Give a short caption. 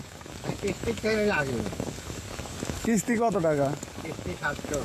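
Steady rain falling, an even hiss throughout, with people talking over it at intervals.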